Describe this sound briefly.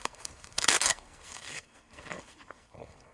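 Shotgun shells being handled in a fabric shell holder and loaded into a pump-action shotgun: a few rustling bursts.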